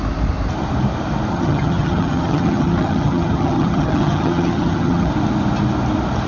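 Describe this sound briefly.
Engine machinery running.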